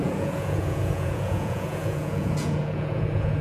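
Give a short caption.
Kobelco hydraulic excavator's diesel engine and hydraulics running steadily while the arm and bucket are moved, heard from inside the cab.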